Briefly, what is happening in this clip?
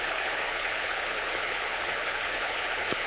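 Steady static hiss on the aircraft's radio and intercom audio.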